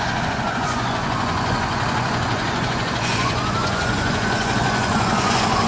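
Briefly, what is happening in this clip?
Fire-rescue ambulance siren wailing in slow rising and falling sweeps, broken by a few short, low horn blasts.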